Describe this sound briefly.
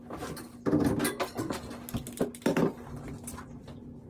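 Rustling and handling noises.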